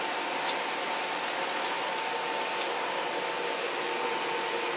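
Forced air from the blower rushing through the pipes into the bloomery furnace's tuyeres: a steady hiss with a faint whistle held on a steady pitch, and a few faint ticks.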